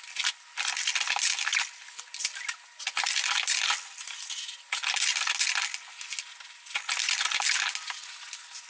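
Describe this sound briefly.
Steel rule cutting die being slid along a strip of leather and set down on the clicker press's cutting board.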